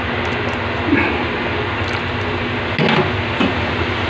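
Chopsticks stirring soup in an aluminium pot over a steady hiss, with a short clatter of sharp clicks about three seconds in as they knock against the pot.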